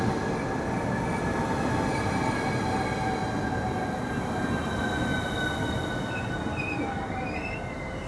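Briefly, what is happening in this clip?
Class 395 Javelin high-speed electric multiple unit arriving at a platform and braking to a stop. Wheels rumble on the rails under an electric whine that falls in pitch as it slows.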